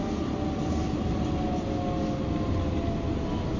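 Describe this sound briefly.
Keihan electric train heard from inside the passenger car, braking into a station. Under a steady running rumble, the motor whine falls slowly in pitch several times as the train slows.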